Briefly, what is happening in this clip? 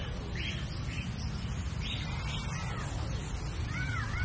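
A field recording fed through the echoes of a Bastl Thyme delay unit: short call-like chirps repeat as echoes, each rising and falling in pitch, over a steady low rumble.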